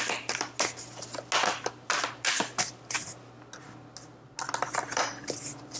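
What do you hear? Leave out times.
A tarot deck being shuffled by hand in quick clicking strokes.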